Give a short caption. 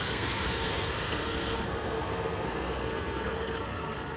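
Air-conditioned diesel railcar train pulling into a station and stopping, its running growing louder as it comes alongside.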